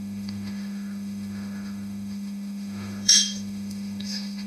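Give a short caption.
Paintbrush clinking against a watercolour mixing palette while picking up paint.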